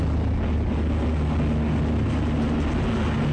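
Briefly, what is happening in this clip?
Tour boat's engines running underway.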